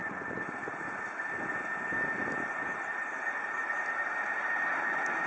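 Airbus A319's twin jet engines running at low thrust as the airliner taxis and turns onto the runway: a steady high whine over a broad rush, growing a little louder near the end.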